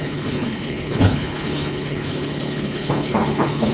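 A steady low mechanical hum, like a small motor running, with a single knock about a second in.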